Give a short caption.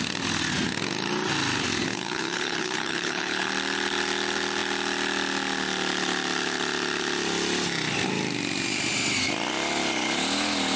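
Harley-Davidson Softail's V-twin engine revved up and down again and again during burnouts, its pitch rising and falling with each blip of the throttle.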